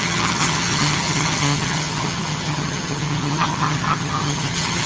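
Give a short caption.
Diesel engine of a CarMix self-loading concrete mixer running steadily, turning the mixing drum. It holds a constant pitch with no revving.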